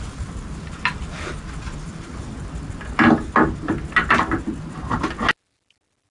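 Metal support rods being slid through the cast aluminium base of a DeWALT DWS779 miter saw, giving a run of light clicks and knocks in the second half before the sound cuts off suddenly.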